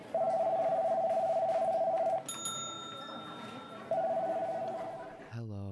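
Telephone ringing twice: a trilling ring of about two seconds, then a shorter one. Between the rings there is a click and faint steady high tones.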